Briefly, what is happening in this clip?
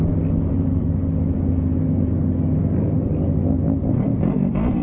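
Motorcycle engine running steadily at highway cruising speed, heard from the rider's seat.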